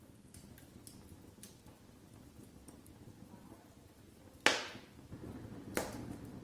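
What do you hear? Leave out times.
Logs burning in a fireplace, crackling softly with small scattered ticks.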